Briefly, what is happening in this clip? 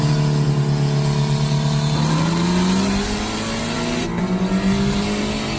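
Turbocharged Mitsubishi Lancer Evolution X GSR engine on E85, heard from inside its cabin. It cruises steadily.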